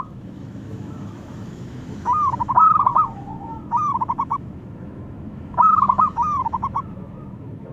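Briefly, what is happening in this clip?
Zebra dove (perkutut) cooing.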